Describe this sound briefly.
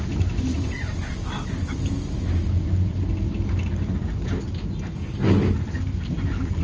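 Cabin sound of a moving 2013 Daewoo BS106 NGV city bus: the compressed-natural-gas engine's steady low drone under road and tyre noise.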